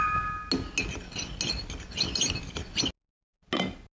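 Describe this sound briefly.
Metal teaspoon stirring coffee in a small ceramic cup, clinking against the cup's sides in two spells of quick clinks.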